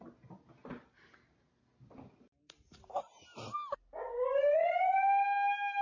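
A dog howling: one long call that starts about four seconds in, rises in pitch, then holds steady for about three seconds before stopping abruptly. Before it there are only a few faint, short sounds.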